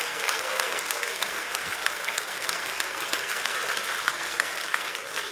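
Congregation clapping and laughing in a large hall, faint and slowly dying away.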